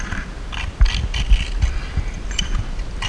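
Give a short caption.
Gloved hands and a neoprene wetsuit scraping and knocking against sandstone during a climb out of a canyon pothole, with light clinks of a carabiner hanging from the harness. The knocks come irregularly.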